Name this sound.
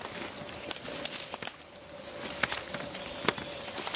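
footsteps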